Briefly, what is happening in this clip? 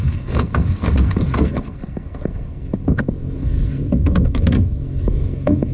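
A big northern pike thrashing and splashing in a landing net at the side of an aluminum boat, with the net, handle and rod knocking and clattering against the hull over a steady low hum.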